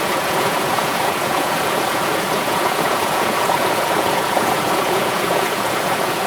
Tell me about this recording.
The sound of the river, Zoom H2n MS+XY +Spatial audio